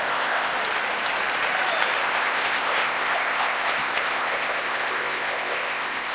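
Large audience applauding steadily, an even wash of clapping with no let-up.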